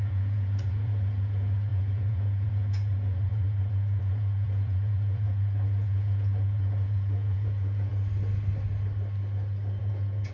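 Drum motor of a 1962 Constructa K4 washing machine running with a steady low hum as the drum tumbles the wash. A few faint clicks sound over it, and the hum cuts off about ten seconds in as the drum stops turning.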